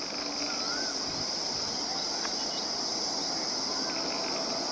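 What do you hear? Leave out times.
Steady high-pitched drone of insects with scattered short bird chirps and warbles.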